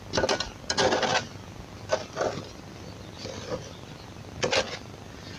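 A few short, sharp knocks and scrapes of a heavy rusted iron wheel being worked loose and shifted in a dug pit of soil, the loudest a double knock about four and a half seconds in.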